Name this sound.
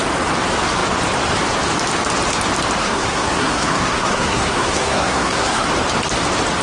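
rain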